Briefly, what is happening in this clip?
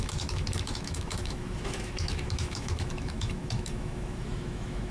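Typing on a computer keyboard: irregular runs of quick key clicks with short pauses, over a faint steady hum.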